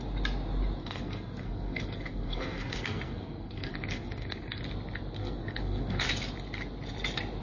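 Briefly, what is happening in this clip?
Plastic parts of a bootleg Cybertron Optimus Prime action figure clicking and rattling in the hands as its legs and truck-cab chest are moved and transformed: scattered small clicks and taps, a few in quick clusters.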